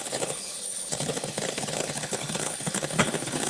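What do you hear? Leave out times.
Electric hand mixer beating zabaione in a metal bowl over a water bath, its beaters rattling against the bowl in quick, irregular clicks.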